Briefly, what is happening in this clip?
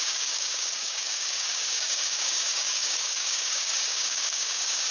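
Mountain stream of snowmelt water splashing and rushing over rocks in a steady, hissing flow.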